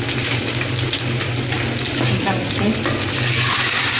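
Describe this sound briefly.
Hot oil tempering (tadka) sizzling hard in a frying pan after curry leaves are added to fried onion, garlic, dried red chillies and cumin.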